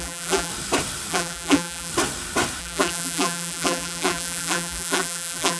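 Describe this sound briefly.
Fowler steam ploughing engine working hard on its winch.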